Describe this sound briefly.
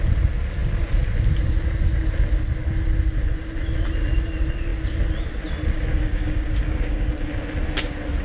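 Wind rumbling steadily on the microphone of a camera moving along a park path with an electric unicycle, under a steady hum. A few faint bird chirps and a few brief clicks come through.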